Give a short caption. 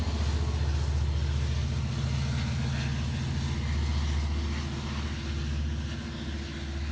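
Long Island Rail Road diesel train of bilevel coaches pulling out of a station.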